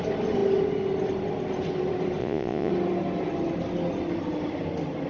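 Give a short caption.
Cabin noise of a moving Ikarus 260 city bus.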